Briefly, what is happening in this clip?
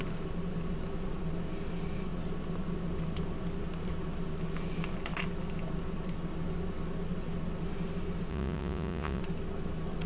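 Hands squeezing and crumbling blocks of gym chalk.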